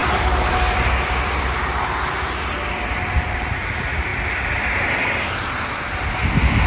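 Outdoor traffic noise: vehicles running past on the road by the parking lot, a steady wash of noise. Wind buffets the microphone in low rumbling gusts near the end.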